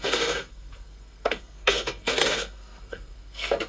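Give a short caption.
Stainless steel food bowl scraping and clattering on a wooden floor as a cat paws and pushes it, in short irregular bursts.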